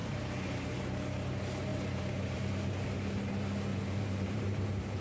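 Motorboat engine running steadily while the boat is under way, its low hum over a constant rushing hiss.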